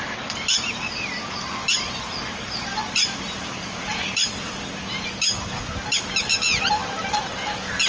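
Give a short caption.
Birds calling.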